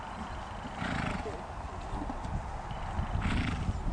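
Ridden pony moving across the arena surface, blowing out twice in short breathy snorts, about half a second in and near the end, over a low rumble.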